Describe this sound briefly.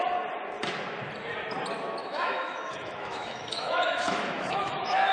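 Volleyball rally in a large echoing gym.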